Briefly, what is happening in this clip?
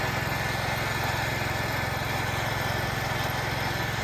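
1969 Ford 140 garden tractor's engine running steadily under load while its mower deck blades mulch dry leaves.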